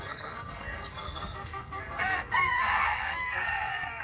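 Caged chickens clucking with short repeated calls, then a loud, drawn-out rooster crow about halfway through that lasts about a second.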